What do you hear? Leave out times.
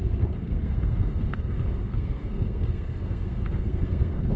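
Wind buffeting the microphone of a camera riding on a moving bicycle, with steady road and tyre rumble and a few sharp clicks from the bike.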